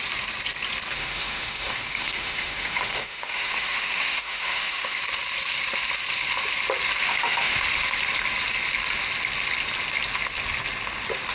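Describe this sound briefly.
Chopped onions frying in hot oil with a steady sizzle, stirred with a wooden spatula that scrapes and taps the pot now and then. The onions are being fried until they turn brown.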